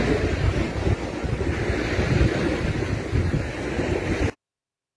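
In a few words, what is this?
wind and water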